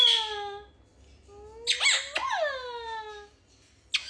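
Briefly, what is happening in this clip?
Two kisses: each is a loud smack trailing into a squeaky 'mwah' that falls in pitch.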